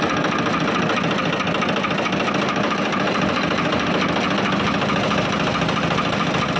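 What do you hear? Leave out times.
Farmtrac 60 three-cylinder diesel engine running steadily, heard close at the fuel injection pump, with a fast, even clatter. A short, uneven sound comes first.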